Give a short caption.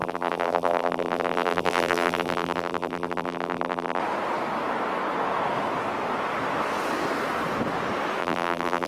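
Steady city road-traffic noise.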